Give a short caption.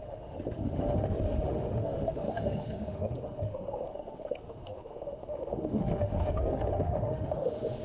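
A scuba diver breathing through a regulator underwater.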